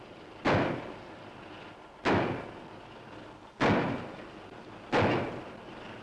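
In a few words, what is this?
pile driver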